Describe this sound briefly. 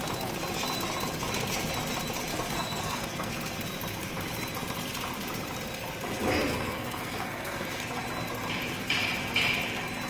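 Automatic four-side-sealing toothpick packing machine running: a rapid, even mechanical clatter from its feed and sealing mechanism, with a few louder knocks now and then.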